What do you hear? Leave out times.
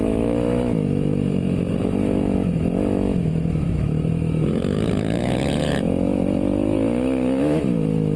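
Dirt bike engine heard close up from on the bike, revving hard with its pitch rising and falling again and again as the rider works the throttle and shifts gears around a motocross track.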